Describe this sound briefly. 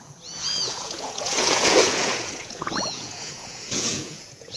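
Water splashing and dripping as a cast net is gathered in by a man wading waist-deep.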